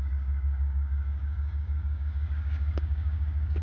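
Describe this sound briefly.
Diesel locomotive heading a ballast train, running with a steady low rumble that grows slightly louder as the train rolls slowly by, with a few short sharp clicks now and then.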